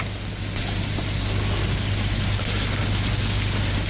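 An open telephone line on air with no one speaking: a steady hiss over a low hum, with a few faint clicks and short high beeps, a caller's line that has connected but stays silent.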